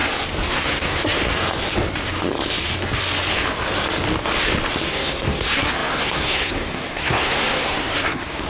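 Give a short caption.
Hands pressing, rubbing and squeezing loose baking soda mixed with glitter: continuous soft crunching studded with sharp crackles.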